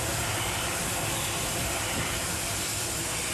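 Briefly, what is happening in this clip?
Steady hiss and rumble of a narrow-gauge steam train.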